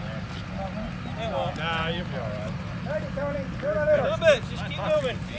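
Several men talking and calling out in the background, loudest about three and a half to four and a half seconds in, over a steady low rumble.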